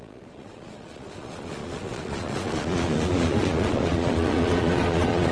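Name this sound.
freight train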